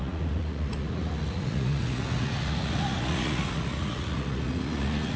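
Steady street traffic noise from passing vehicles, including motorbikes.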